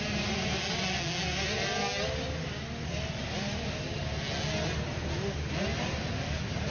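Several motocross bike engines revving up and down at once, their pitches rising and falling as they race around the dirt track.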